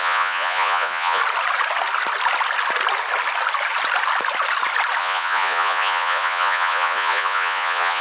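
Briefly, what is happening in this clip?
Shallow stream trickling over stones: a steady, even rush of running water.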